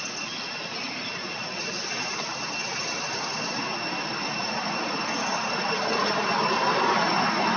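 Steady rushing noise of a passing vehicle that slowly grows louder toward the end, with a steady high-pitched whine throughout and one short click at the very start.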